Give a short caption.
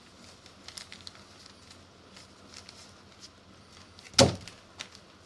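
Aerosol can of spray adhesive sprayed in many short hissing bursts, in quick clusters, onto pool table baize.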